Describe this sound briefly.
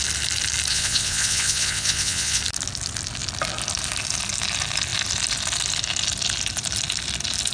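Eggs frying in hot oil in a cast-iron pot: a steady sizzle full of small crackling pops.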